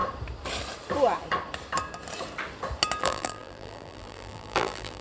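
Sliced pork sausage tipped from a stainless steel bowl into an aluminium saucepan of water: a run of clinks and clatters, the metal bowl ringing briefly against the pan, for about three seconds, then one more clatter near the end.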